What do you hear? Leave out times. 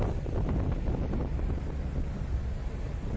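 Ro-ro car ferry's engine running with a steady low rumble, mixed with wind buffeting the microphone and passengers' voices in the background.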